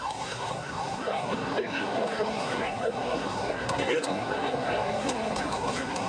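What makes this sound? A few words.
police siren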